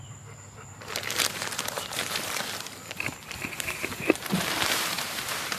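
Plastic potting-soil bag crinkling as it is handled, starting about half a second in, then loose potting soil pouring out of the bag into a plastic wheelbarrow tub with a crackly rushing hiss that swells toward the end.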